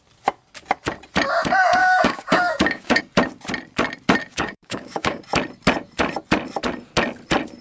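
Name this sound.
mortar and pestle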